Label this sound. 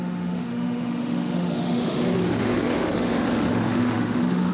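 vehicle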